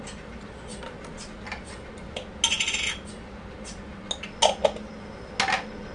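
Spoons clinking and tapping against a bowl and a jar while batter is stirred and spice powder is sprinkled in: scattered light clicks, a quick run of clinks about three seconds in, then a few sharper taps near the end.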